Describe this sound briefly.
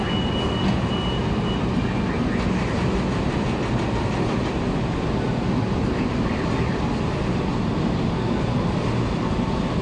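LRT-1 4th-generation light rail train (13000 class) running slowly past on elevated track: a steady rumble of wheels on rail and running gear.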